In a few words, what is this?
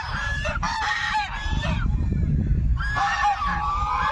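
goose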